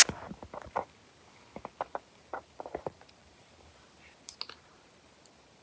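A brief louder knock at the very start, then faint, scattered light clicks and taps in small clusters, dying away about four and a half seconds in.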